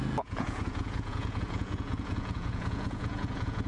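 Ducati Monster 796's air-cooled L-twin engine running at low revs in slow traffic, a lumpy, pulsing rumble, with a short dip in level about half a second in.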